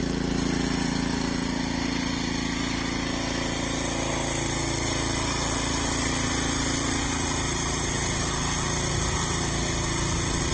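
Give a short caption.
Toro 1332 PowerShift snow blower's 13-horsepower single-cylinder engine running.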